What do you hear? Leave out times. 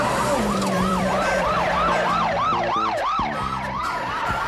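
Police car siren on a fast yelp.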